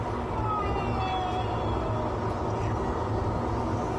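Steady road and engine noise inside a car's cabin at expressway speed, mostly a low drone, with a few faint, short whistling tones about half a second to two seconds in.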